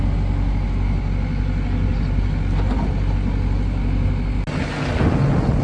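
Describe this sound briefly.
Diesel engines of a backhoe loader and tractors running steadily.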